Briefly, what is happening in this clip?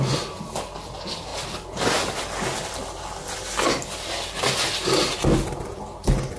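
A man wiping and sniffling into a tissue after eating very hot chili: paper rustling and sniffs.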